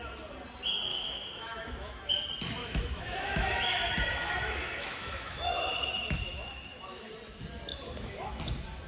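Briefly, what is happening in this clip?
Indoor volleyball play on a hardwood court: repeated ball hits and bounces.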